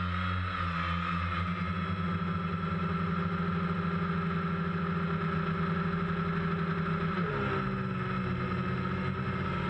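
DJI Phantom quadcopter's motors and propellers whirring steadily in flight, heard from the GoPro mounted on the drone itself, with the pitch of the whine shifting about seven seconds in as the drone manoeuvres.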